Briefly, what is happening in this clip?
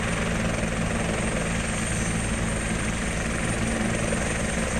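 Ambulance helicopter running on the ground with its rotor turning, a steady, loud rotor and turbine noise with a high-pitched whine held at one pitch throughout.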